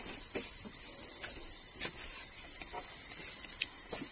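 Steady, high-pitched chorus of insects shrilling without a break, with a few faint taps.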